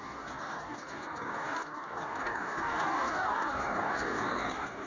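A car driving past, its tyre and engine noise swelling to loudest about three seconds in and then fading.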